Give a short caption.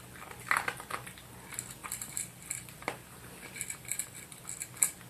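Toy poodle eating from its food bowl: faint, irregular crunching and chewing, with a few sharper crunches now and then.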